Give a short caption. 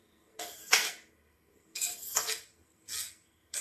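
A metal spoon scraping thick batter out of a stainless-steel bowl into a steel plate: a run of short, uneven scrapes and clinks of metal on metal.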